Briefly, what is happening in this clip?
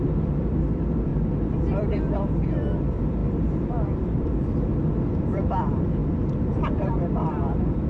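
Steady, deep cabin noise of an Airbus A320neo in flight: the even drone of its CFM LEAP-1A turbofans and the rush of air over the fuselage, unchanging in level.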